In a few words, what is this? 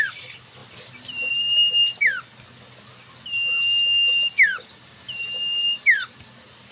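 common iora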